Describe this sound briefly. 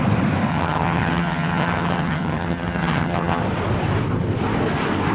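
Ryanair Boeing 737-800 jet airliner flying low on landing approach with gear down.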